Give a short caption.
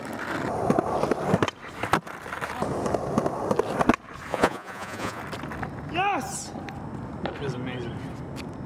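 Skateboard wheels rolling on asphalt and concrete, with repeated sharp clacks of the board popping, landing and slapping the pavement during kickflip attempts over a small gap, some of which end in falls.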